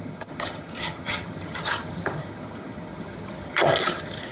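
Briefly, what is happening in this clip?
Chef's knife chopping a hot pepper on a plastic cutting board.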